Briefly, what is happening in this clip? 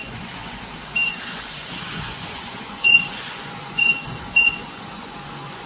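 Coordinate measuring machine taking points with its touch-trigger probe: a short high beep each time the stylus touches the part and a point is recorded, about eight at uneven intervals, some with a faint click. A low steady machine hum runs underneath.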